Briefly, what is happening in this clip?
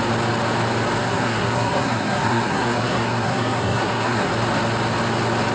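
Toro TimeMaster mower's Briggs & Stratton 8.75 OHV single-cylinder engine running at a steady speed, with no change in pitch or level.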